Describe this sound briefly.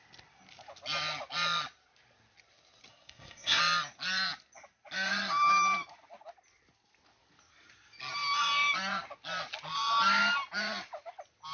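Domestic geese honking: a series of loud, harsh calls, many in quick pairs, coming in bursts with short quiet gaps between them.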